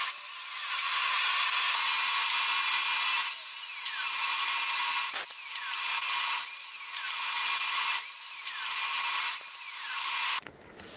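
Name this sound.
power tool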